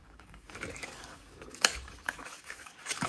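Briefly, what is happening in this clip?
Paper and thin cardboard packaging rustling and crinkling as a charging cable is unwrapped and pulled from its cardboard holder, with scattered sharp clicks and snaps.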